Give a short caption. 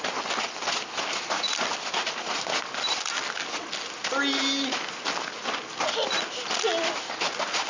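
Running footsteps crunching on packed snow, a quick steady patter all the way through.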